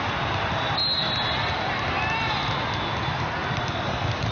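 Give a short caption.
Din of a large hall full of volleyball courts: many voices talking and calling at once, with scattered sharp knocks of volleyballs being hit and bouncing.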